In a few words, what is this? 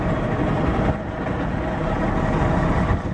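truck engine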